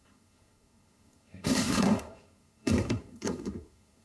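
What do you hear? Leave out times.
Kitchen cabinet door and a pull-out drawer being opened and plastic food containers handled: a series of separate knocks and clatters.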